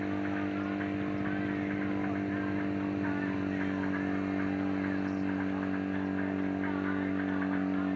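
Fire pump's engine running steadily at a constant speed, a continuous droning hum with faint voices in the background.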